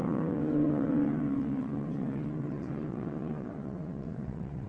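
Classic muscle car's engine running hard at speed, its note fading as the car goes away, leaving a fainter engine drone.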